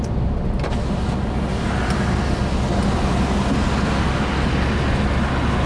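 Steady engine and tyre noise of a Peugeot car heard from inside its cabin while driving at moderate speed, about 50 km/h.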